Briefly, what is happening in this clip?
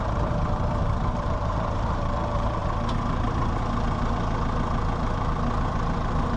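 Massey Ferguson 168 tractor's four-cylinder diesel engine running steadily, with a few faint clicks over it.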